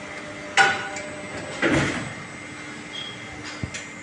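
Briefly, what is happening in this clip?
Scissors snipping okra pods from their stems and the plants rustling as they are handled, with about half a dozen short, sharp snips and scrapes standing out over a steady background hum.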